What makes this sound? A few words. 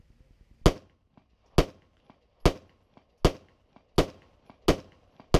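pistol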